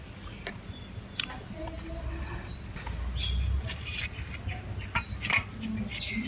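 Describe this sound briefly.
Hand work on a hard object.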